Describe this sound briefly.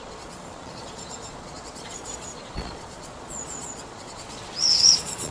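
Great tits calling: repeated short high chirps.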